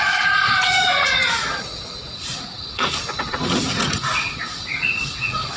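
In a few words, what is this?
rooster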